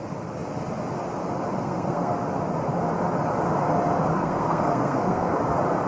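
Boeing 787 jet engines running at taxi power as the airliner lines up on the runway: a steady rumble with a faint whine, growing gradually louder as it comes closer.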